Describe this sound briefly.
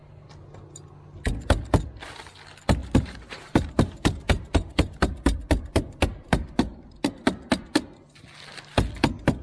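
Roofing underlayment being fastened to the roof deck.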